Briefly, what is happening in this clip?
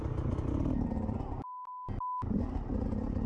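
Dirt bike and quad engines running.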